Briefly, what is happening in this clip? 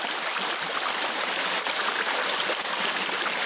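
Shallow rocky stream running over stones, a steady, unbroken rush and babble of water.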